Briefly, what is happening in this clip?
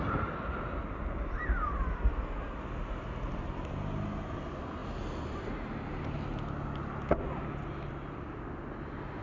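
Aerial firework shells bursting high overhead.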